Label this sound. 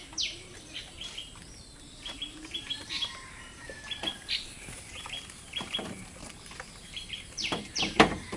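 pigeon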